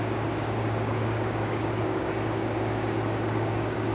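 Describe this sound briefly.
Truck-mounted mobile crane's diesel engine running steadily under load while it works its boom.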